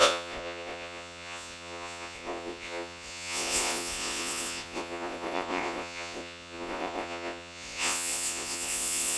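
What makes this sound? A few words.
wine tasting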